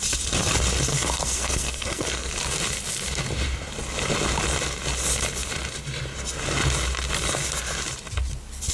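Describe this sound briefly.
Hard-pressed black iron oxide blocks being crushed: crunching and crackling as they break into dusty powder.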